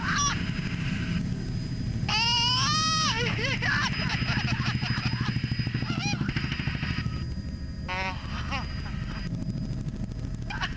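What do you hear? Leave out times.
Bell 206-series turbine helicopter heard from inside the cabin, its rotor beating fast and evenly over a steady turbine rumble.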